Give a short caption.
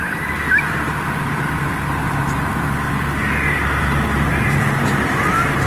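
A bird calling.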